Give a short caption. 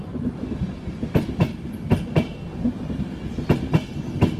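An electric InterCity 225 train's Mk4 coaches rolling past close by, the wheels clacking in close pairs over a rail joint as each bogie goes by, over a steady rumble.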